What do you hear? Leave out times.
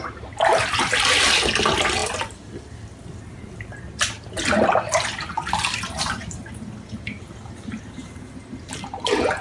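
Water splashing in a sink as a toddler scoops and pours with a plastic bowl, in three short bouts with a few sharp slaps.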